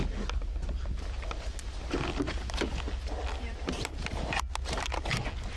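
A handheld camera jostled while being carried quickly: a constant low rumble on the microphone, with many scattered clicks, knocks and rustles of handling and movement, and short bursts of voices.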